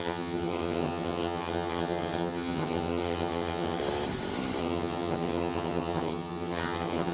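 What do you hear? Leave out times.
Motorcycle engine running faintly as the bike is ridden, its pitch rising and falling again and again as the throttle opens and closes.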